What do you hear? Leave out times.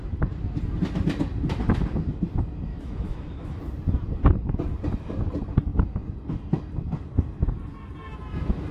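Passenger train running, heard from inside the carriage: the wheels clatter over the rail joints in a dense run of knocks over a steady rumble.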